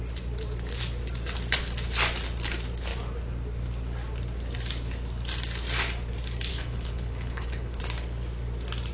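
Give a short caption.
Wrappers of 2020 Panini Contenders football card packs crinkling and tearing as packs are ripped open and the cards handled, in many short irregular crackles.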